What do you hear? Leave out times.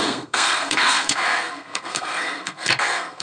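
Small metal magnetic balls clicking and snapping together as they are handled and pressed into place, with stretches of rattling and rubbing between the clicks.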